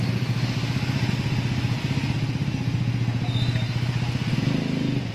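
A small engine running steadily: a loud, low, rapidly pulsing drone that holds at one pitch.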